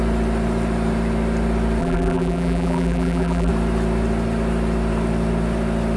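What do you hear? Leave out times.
Engine running steadily at an even speed, a constant hum that never changes.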